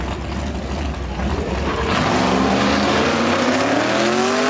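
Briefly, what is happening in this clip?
Engines at full throttle as a Chevrolet Corvette with a 9.3-litre V8 swap and a Toyota MR2 launch side by side in a drag race.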